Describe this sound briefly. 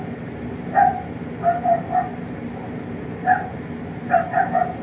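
Dog barking over and over, played back from a video on a device's speaker.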